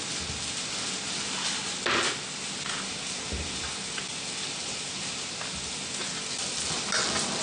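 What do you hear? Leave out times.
Kitchen knife cutting vegetables on a wooden chopping board: scattered sharp taps of the blade on the wood.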